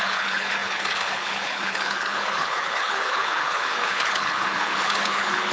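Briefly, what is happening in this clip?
Steady running noise of an H0 model train heard from a camera riding on it: the whir of the small motor and gears with the wheels rolling on the track, over a constant low hum.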